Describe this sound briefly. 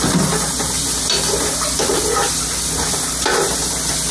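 Kitchen faucet running steadily into a bowl of shrimp being rinsed by hand in a stainless steel sink.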